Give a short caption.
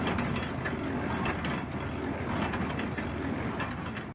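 International Harvester 37 square baler running while baling hay: a dense, continuous mechanical clatter from its feed and baling mechanism over a steady low engine drone.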